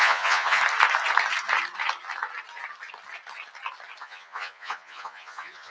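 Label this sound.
applause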